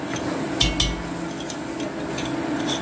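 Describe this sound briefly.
A metal spoon stirring and scraping thick tomato paste and onions in an enamelled cast-iron pot.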